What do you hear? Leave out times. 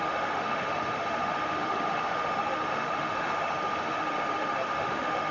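Steady machinery drone of a running reverse osmosis plant, its pumps and motors, with a high steady tone through it.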